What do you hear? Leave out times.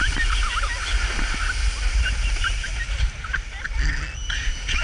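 Low rumble of wind and snow on a body-worn camera's microphone as a snow-sled rider slides and tumbles on the slope. Faint high-pitched children's shouts come through.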